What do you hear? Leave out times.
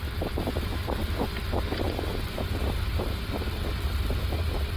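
Flight-deck noise of an Airbus A330-200 taxiing with its engines at idle: a steady low rumble, with a few faint clicks and knocks scattered through it.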